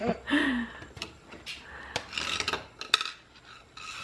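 A screwdriver scraping and tapping against a stone hearth: short scratchy rasps and a few sharp clicks.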